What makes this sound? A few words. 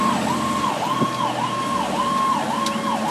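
siren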